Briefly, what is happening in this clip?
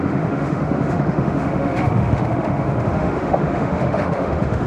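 Concrete mixer and bucket-hoist machinery running steadily.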